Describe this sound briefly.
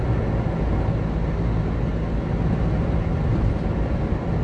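Steady engine and tyre rumble heard inside the cabin of a moving car.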